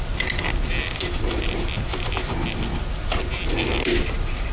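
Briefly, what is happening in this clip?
Scattered light clicks and taps of a motorcycle cup holder being handled and turned on its mount.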